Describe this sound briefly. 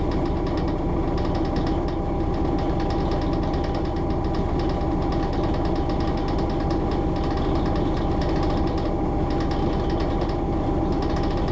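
Hastings DEMU diesel-electric unit's English Electric four-cylinder diesel engine running steadily as the train travels at speed, heard loud from the motor coach cab.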